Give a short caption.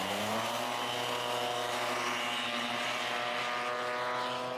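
Paramotor engines and propellers running at high revs close by, a steady buzzing drone.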